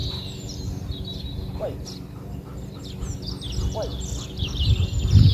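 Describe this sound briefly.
Small birds chirping and trilling with a steady low rumble underneath.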